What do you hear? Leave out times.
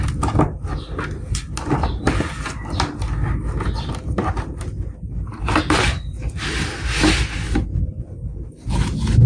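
Rustling and crinkling of plastic wrap and cardboard as a shrink-wrapped vinyl LP jacket is handled and its printed inner sleeve pulled out, with scattered light clicks and a few louder bursts of rustling.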